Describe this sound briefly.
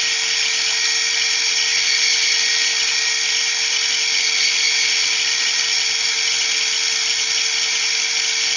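Pillar drill running steadily with a constant whine while drilling 3.5 mm pilot holes in sheet metal.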